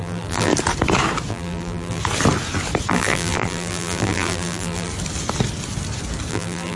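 Irregular light knocks and clicks, bunched in two quick flurries, one about half a second in and another around two and a half seconds in, with a few single taps after.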